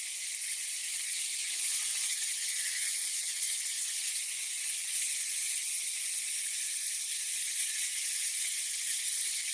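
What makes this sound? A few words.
frying food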